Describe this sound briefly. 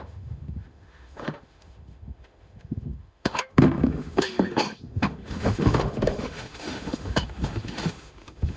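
Cardboard boxes and trash being rummaged and shifted by hand in a dumpster: irregular scraping, rustling and knocks.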